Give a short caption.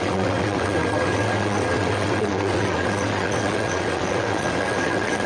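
Steady electrical hum and hiss of aquarium equipment (pumps, filters and tank lighting).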